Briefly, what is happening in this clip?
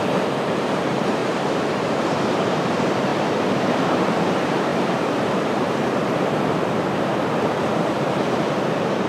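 Ocean surf washing onto a beach at low tide: a steady rush of breaking water that swells and eases gently in loudness.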